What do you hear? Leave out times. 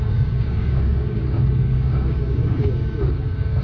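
Steady low rumble with a few faint clicks and rustles of handling.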